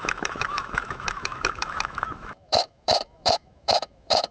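Running footsteps on dry ground with gear rattling, about five steps a second, then the runner stops and an airsoft rifle fires six single shots in quick even succession, about two or three a second.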